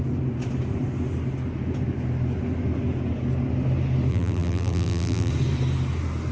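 Engine idling steadily in a low, even rumble, typical of a dirt-track race car warming up in the pits.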